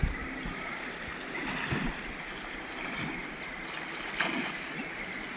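River water lapping and splashing right at the microphone while drifting in a current, with a few soft, low knocks of water slapping against the camera.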